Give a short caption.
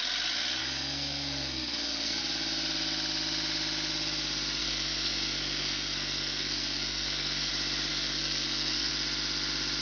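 Yacht's inboard marine diesel engine started.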